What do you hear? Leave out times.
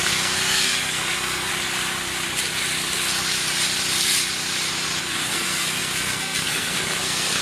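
Engine-driven pressure washer running steadily, its water jet hissing as it blasts mud off a mud truck's frame and tires.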